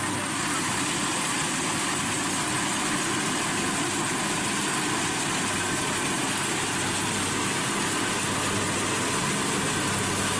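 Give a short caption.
Kubota DC-70 rice combine harvester running steadily while cutting rice: a continuous diesel engine drone under a broad, even mechanical whir from its cutting and threshing machinery.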